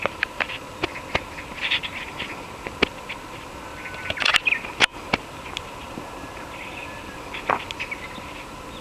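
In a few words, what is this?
bird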